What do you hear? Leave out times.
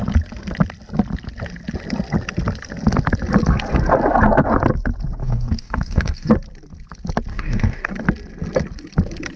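Muffled underwater sound.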